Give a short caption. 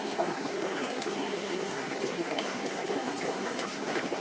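Fish-tank water trickling and bubbling steadily, with many small drips and pops throughout.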